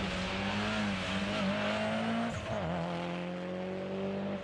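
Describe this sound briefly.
Race car engines revving hard, the pitch climbing and dropping again and again through gear changes and braking, with several abrupt jumps in the sound.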